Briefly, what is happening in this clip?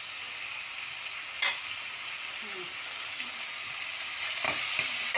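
Ram meat sizzling as it browns in a little oil in a pot, a steady hiss that grows slightly.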